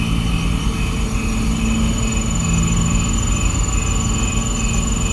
Main St, Geneseo, KS, USA - Geneseo Manhunt
A fixed wing Cessna circles above the fields on the south side of Geneseo. Radio chatter from a state highway patrol car in the background, barely audible over the crickets and cicadas. Stereo mics (Audiotalaia-Primo ECM 172), recorded via Olympus LS-10.
27 August 2017